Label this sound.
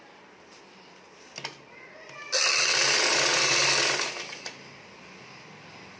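sewing machine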